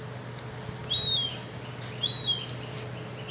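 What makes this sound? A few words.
gull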